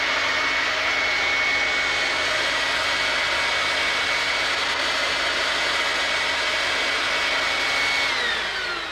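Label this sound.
vacuum cleaner motor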